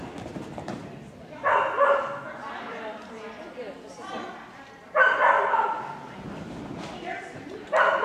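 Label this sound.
dog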